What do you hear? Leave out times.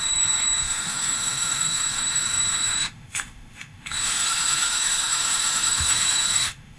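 DeWalt DCD771 20V Max compact cordless drill/driver running free in the hand, triggered in several bursts.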